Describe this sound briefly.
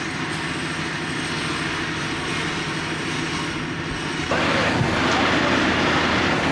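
Mobile crane's diesel engine running steadily.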